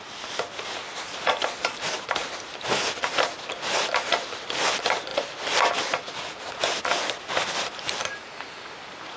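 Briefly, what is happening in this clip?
Metal frame parts of a 3D printer kit handled and a bolt screwed in with a small tool: an irregular string of light metallic clicks and scrapes.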